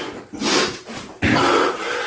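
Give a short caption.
A man breathing hard in short, heavy breaths, winded late in a long bodyweight workout of pull-ups, burpees and squats. Two sharp thuds cut in.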